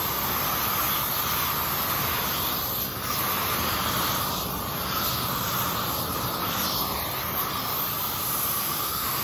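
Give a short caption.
Propane weed-burner torch running at full flame with a loud, steady rushing hiss as it chars wooden boards.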